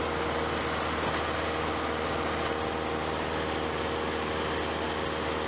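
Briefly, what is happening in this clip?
Cessna 172's piston engine and propeller in cruise, heard inside the cabin: a loud, steady drone with wind rush over the airframe.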